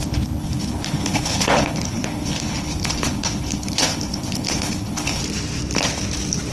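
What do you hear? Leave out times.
Plastic bubble wrap crinkling and rustling as it is peeled away from a packaged box by hand: irregular small crackles with a few louder sharp snaps.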